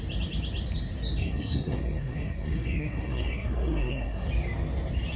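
Small birds chirping: a quick run of chirps at the start, then scattered calls, over a low steady background rumble.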